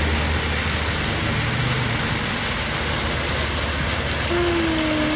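A car driving slowly through floodwater on a road: a low engine hum under a steady wash of water noise.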